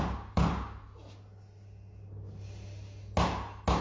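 A mallet knocking on a wooden stick held against a man's back, four sharp knocks in two pairs about half a second apart, the second pair about three seconds in: percussive tapping of the back muscles.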